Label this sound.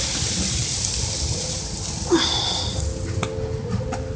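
water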